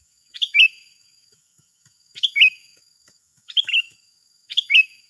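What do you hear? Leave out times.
Sooty-headed bulbuls (kutilang) calling.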